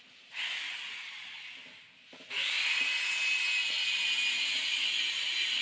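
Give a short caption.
Electric drill-driver driving a screw to fix a kitchen chimney's steel wall-mounting bracket.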